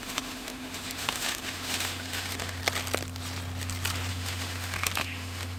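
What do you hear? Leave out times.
Lettuce leaves rustling and crinkling as a head of lettuce is handled and picked by hand.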